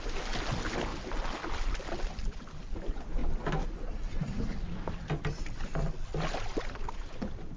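Wind rumbling on the microphone over choppy water slapping against a boat's hull, with irregular knocks and splashes.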